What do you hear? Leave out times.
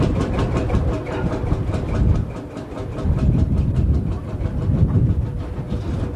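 Fowell steam traction engine running, its exhaust and motion making a quick, even, rhythmic beat; it is louder.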